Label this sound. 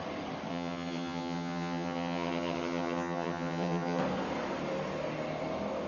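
scooter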